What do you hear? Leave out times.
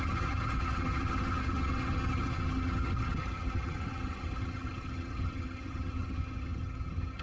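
2015 Mitsubishi Mirage's three-cylinder engine idling steadily, heard from underneath the car by the exhaust downpipe and transmission.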